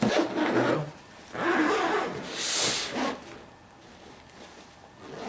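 A padded nylon carry bag being handled and unzipped: fabric rubbing and a zipper being drawn. The noise is loudest from about one and a half to three seconds in, then quieter.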